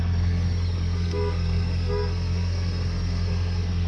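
1997 Ford F350's 7.3 Powerstroke turbo-diesel V8 idling steadily, heard from inside the cab. Two short beeps sound about one and a half seconds in and again just under a second later.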